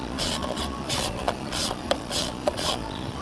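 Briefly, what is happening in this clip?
Handling noise from fingers fitting a UV-IR cut filter over a camera lens: scattered clicks.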